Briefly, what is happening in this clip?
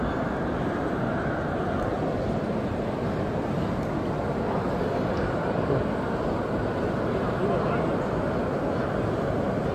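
Steady, indistinct background hubbub of distant voices mixed with a constant hum of hall noise.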